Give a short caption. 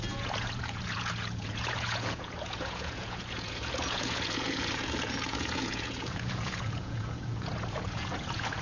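Water pouring and trickling steadily over a constant low hum.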